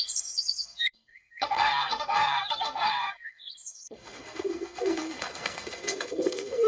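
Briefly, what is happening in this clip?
A quick succession of different animal sounds: bursts of short, high chirps like bird calls, pitched calls with sweeping curves in pitch, and stretches of hiss-like noise in between.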